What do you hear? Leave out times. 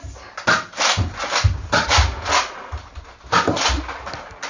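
Toy foam-dart blasters firing.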